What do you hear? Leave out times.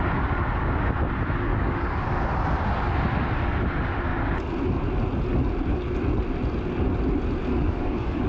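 A steady, loud engine drone mixed with rushing air noise, its pitch holding level.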